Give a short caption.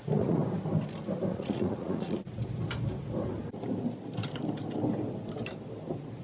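Socket ratchet on a long extension loosening bolts on an engine's intake manifold.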